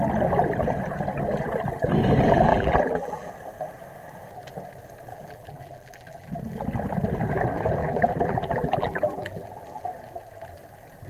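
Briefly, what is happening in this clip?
Scuba regulator exhalations heard underwater.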